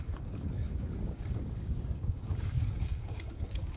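Wind rumbling on the microphone: an uneven low rumble with a few faint ticks.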